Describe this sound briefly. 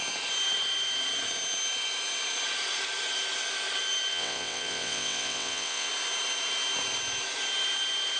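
Electric hand mixer running with a steady whine, its beaters whipping chilled heavy cream and powdered sugar in a stainless steel bowl on the way to stiff peaks.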